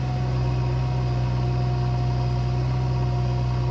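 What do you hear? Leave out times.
JCB 3DX Eco Xpert backhoe loader's diesel engine running steadily with a low drone.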